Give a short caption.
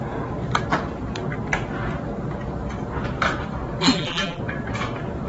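About ten faint, irregular light clicks and taps of a small plastic toy wrestling table being snapped back together.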